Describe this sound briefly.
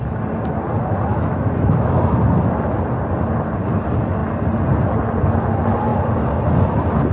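Wind noise on the microphone and a bicycle's tyre rumble while riding along a city street at about 20 km/h, with a few light rattling clicks early on.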